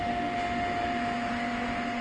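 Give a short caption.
Modified Creality Ender 3 V2 3D printers running: a steady whir of cooling fans with an unchanging high whine and a lower hum.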